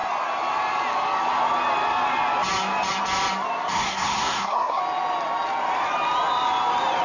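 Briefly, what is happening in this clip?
A large crowd of football fans cheering and shouting, many voices overlapping.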